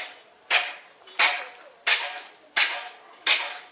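Regular hammering: sharp strikes about three every two seconds, each with a short ringing tail.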